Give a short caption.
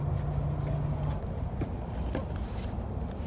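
Hand pruning shears snipping through woody succulent stems.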